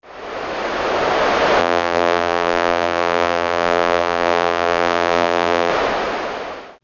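Rushing river rapids: a steady wash of water noise that fades in at the start and fades out near the end.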